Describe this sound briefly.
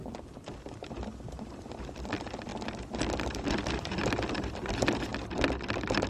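Tramper off-road mobility scooter rolling along a rough chalk and gravel track: a steady low rumble with tyres crunching and many small clicks and knocks, over wind buffeting the microphone.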